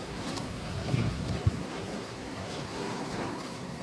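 Steady, even room noise in a church hall with soft rustling, as Bible pages are turned during a pause in the reading.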